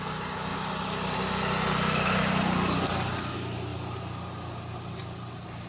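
A motor vehicle passing on the road: its engine and tyre noise swells to its loudest about two seconds in, then fades away.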